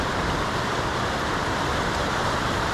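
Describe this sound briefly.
Fast-flowing river rushing over rocks.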